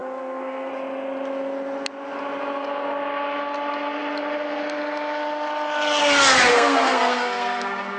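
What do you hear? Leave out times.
Two race cars at full throttle on the straight, the engine note climbing steadily.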